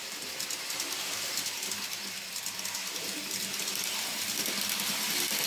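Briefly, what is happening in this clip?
N-scale model trains running on the track.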